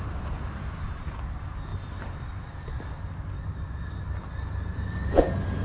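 Outdoor ambience: a steady low rumble, with a faint steady high tone above it and a short sharp knock just before the end.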